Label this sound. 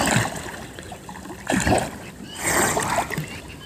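water splashing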